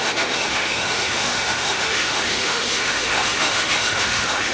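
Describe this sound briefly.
Butter and flour cooking in a nonstick saucepan, a steady sizzling hiss, while a whisk stirs through the mixture with light scraping strokes. This is the flour being cooked in butter as the base of a roux for a cheese sauce.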